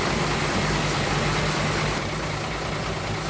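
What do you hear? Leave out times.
Dump truck's diesel engine running steadily at idle.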